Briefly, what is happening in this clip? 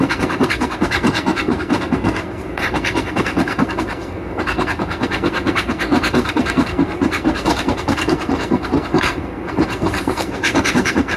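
A coin scratching the latex coating off a paper scratch-off lottery ticket in rapid back-and-forth strokes, stopping briefly a few times.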